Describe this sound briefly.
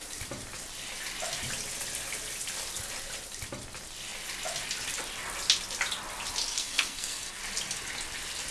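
Shower running from a wall-mounted mixer tap.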